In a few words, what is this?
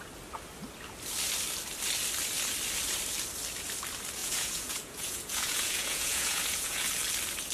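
pouring water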